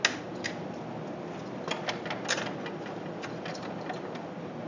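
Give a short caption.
Sharp metallic clicks and clinks of a steel bolt and washer knocking against a steel breaker-box enclosure as the bolt is fitted.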